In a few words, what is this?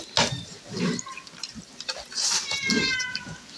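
cat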